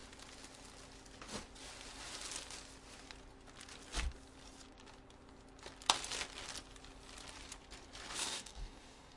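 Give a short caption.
Clear plastic packaging crinkling and rustling as it is handled and opened, with a few sharper crackles.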